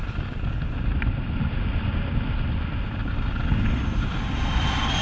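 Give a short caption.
Wind rumbling over the microphone of a skier's body-worn camera during a fast downhill run, with a steady hiss of the skis sliding over packed snow.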